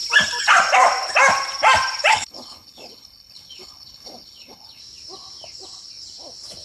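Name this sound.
animal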